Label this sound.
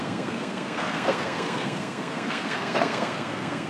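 rowboat oars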